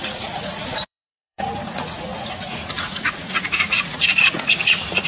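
Dry leaf litter crackling and rustling as macaques walk and scuffle over it, with short high chirps from about halfway. The sound cuts out completely for about half a second just over half a second in.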